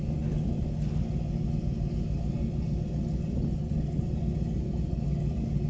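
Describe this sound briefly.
A motor yacht's engines running at low speed while it manoeuvres into its slip: a steady low rumble with an even hum.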